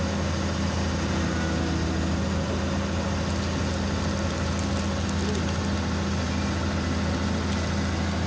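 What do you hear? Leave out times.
Heavy machine's engine idling steadily with a low, even hum while a slung precast concrete ditch segment is held in place.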